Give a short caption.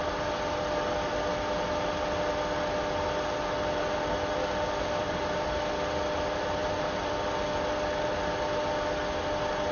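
Steady cockpit noise of a Boeing 737 Classic full flight simulator: simulated engine and airflow noise, an even rush with a steady hum of several tones, unchanging throughout.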